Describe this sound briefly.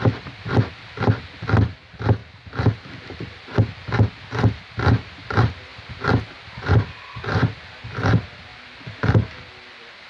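Kitchen knife slicing a red onion on a cutting board: a few scattered knocks.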